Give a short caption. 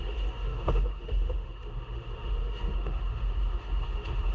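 Ram Power Wagon pickup's front wheel and mud tyre rolling over a wet, muddy trail, picked up close under the truck: a steady low rumble with scattered knocks and clicks from the running gear and stones.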